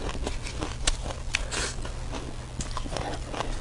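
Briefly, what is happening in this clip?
Close-up crunching and chewing of crushed purple ice: a dense run of crisp crackles, with several louder bites scattered through, over a steady low hum.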